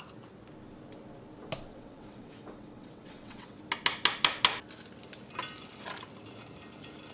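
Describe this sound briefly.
Coffee beans clattering into a small electric blade coffee grinder.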